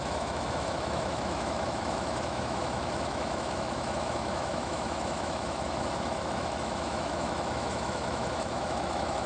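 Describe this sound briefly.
A heavy engine idling steadily.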